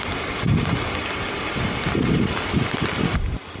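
Wind buffeting the microphone in irregular low gusts, over a faint steady outdoor hiss.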